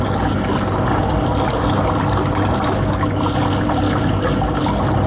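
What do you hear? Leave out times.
Hoover 0307 washing machine running, its pulsator churning and sloshing soapy water in the tub over a steady low electric motor hum.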